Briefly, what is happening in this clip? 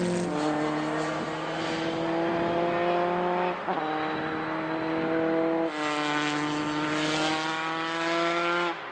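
Historic single-seater racing car engines at full throttle.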